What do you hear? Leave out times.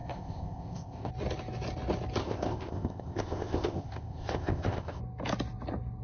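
Gift-wrapping paper crinkling and rustling in irregular crackles and clicks as it is cut, folded and taped around boxes.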